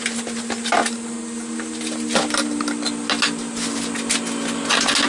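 Scattered light clicks and knocks as a metal quart paint can is handled, set down and its lid pried off, over a steady low hum.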